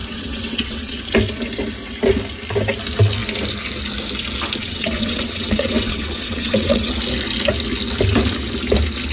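Hot water from a kitchen tap running steadily onto ice cubes in a stainless-steel sink, with a few short sharp knocks scattered through it.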